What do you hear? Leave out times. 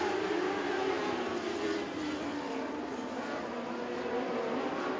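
A pack of Mod Lite dirt-track race cars running on the oval, their engine notes rising and falling in pitch as they go around the track.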